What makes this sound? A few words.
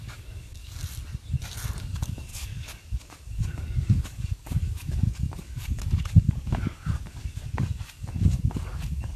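wind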